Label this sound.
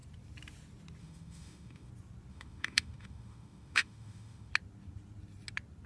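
variator parts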